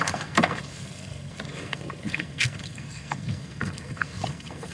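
Scattered knocks and clatter against the hull of a small plastic boat as a man shifts about in it and handles the catch. The strongest knocks come right at the start and again at about half a second and two and a half seconds in.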